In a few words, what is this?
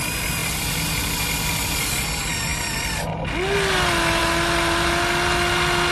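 RC excavator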